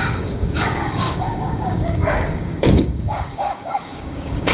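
A pickup truck's door slams shut once, about three seconds in, the loudest sound here. Dogs bark now and then around it.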